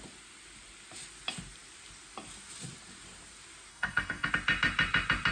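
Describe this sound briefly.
Chicken and onions sizzling in a stainless steel pan.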